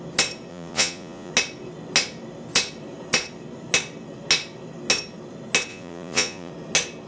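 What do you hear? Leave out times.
Hand hammer striking red-hot medium-high-carbon steel held in tongs on an anvil.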